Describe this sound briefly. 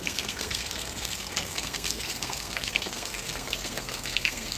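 Steady rain falling on wet stone paving, many small drops hitting the surface and puddles.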